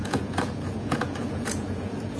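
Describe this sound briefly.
Scattered light clicks and taps of fingers and plastic against the underside of a Samsung NP300E4X laptop's plastic case as it is handled, several coming in small quick clusters, over a steady low hum.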